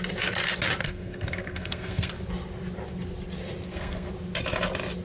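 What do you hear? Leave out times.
Small clicks and handling noises as a 1911 pistol frame and its parts are handled on a rubber gun mat.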